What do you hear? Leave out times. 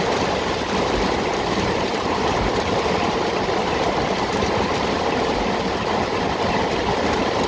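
Heavy rain falling on a car's roof and windshield, heard from inside the cabin as a steady rushing noise.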